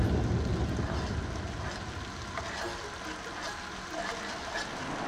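Mountain bike tyres rolling on the concrete of a skatepark bowl, loudest at the start and easing off, with a few faint clicks.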